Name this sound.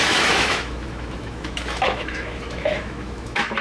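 plastic bag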